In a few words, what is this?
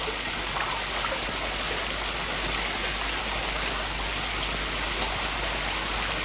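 waterfall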